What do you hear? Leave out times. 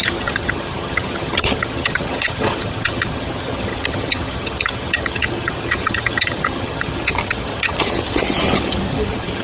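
Light clicks and taps of a small glass saffron steamer pot and its clip-on plastic handle being handled, scattered irregularly.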